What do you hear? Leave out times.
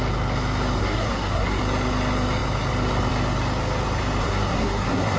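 Heavy delivery lorry's diesel engine running steadily while its truck-mounted hydraulic crane unloads pallets, with a low rumble and a steady hum.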